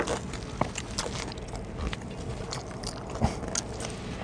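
People biting and chewing crunchy toasted bruschetta bread: a loose string of small, crisp crunches.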